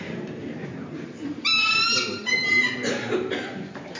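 A bird calling: a high, slightly rising call about one and a half seconds in, then a shorter high note about half a second later.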